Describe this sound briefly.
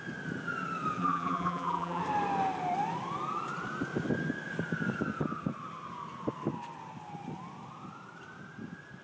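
Fire engine siren on a wail.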